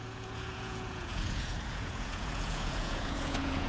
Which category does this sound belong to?
Sound effects > Vehicles